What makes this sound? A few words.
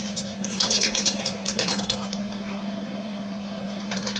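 hand washing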